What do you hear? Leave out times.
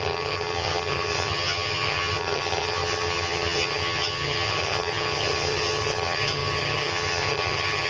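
Wood lathe running with a steady motor hum while a cutting tool scrapes and shaves along a spinning wooden spindle.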